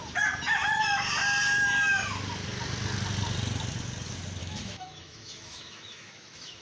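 A rooster crows once, about half a second in, a call of roughly two seconds ending on a long held note. A motorcycle engine runs low underneath and drops away about four and a half seconds in.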